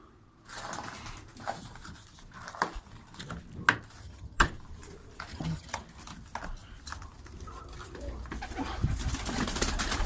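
Domestic pigeons cooing in a small wooden loft, under a run of sharp clicks and knocks from handling and movement. The loudest are two knocks about three and a half and four and a half seconds in. About two-thirds of the way through comes a louder stretch of rustling noise.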